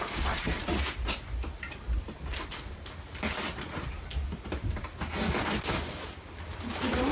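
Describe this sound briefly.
A mailed package being opened by hand: scattered bursts of rustling and scraping packaging, with a few sharper knocks.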